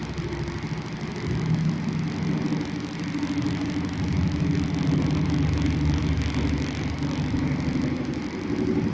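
A steady low rumbling hum, swelling a little toward the middle and easing near the end.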